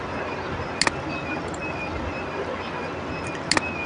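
Three sharp computer mouse clicks, one at the start, one about a second in and one near the end, each a quick press-and-release tick over faint hiss.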